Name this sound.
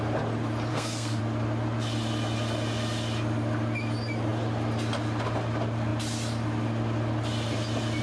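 sawmill machinery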